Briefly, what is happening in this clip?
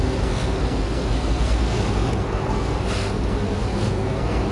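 Steady mechanical drone: a low rumble with a constant hum and some faint ticking over it.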